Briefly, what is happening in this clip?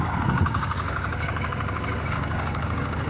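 Walk-behind motor hoe (rotary tiller) engine running steadily under load as its tines churn the soil.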